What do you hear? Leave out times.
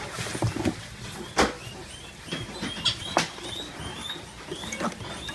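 Pot-bellied piglets feeding from a steel bowl: scattered clicks and smacks from eating and hooves on the plastic bin, with many short high squeaks.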